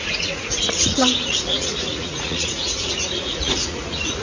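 A flock of small caged birds chirping, many short high calls overlapping without a break.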